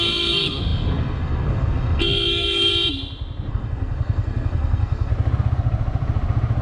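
Two steady single-pitch vehicle horn blasts in traffic, the first cutting off under a second in and the second lasting about a second near the three-second mark. Under them is the continuous low rumble of a moving motorcycle and wind.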